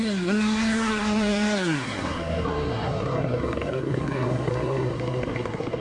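Pit bike engine revving, its pitch dipping and rising with the throttle, then falling away about two seconds in to a lower, steady running note.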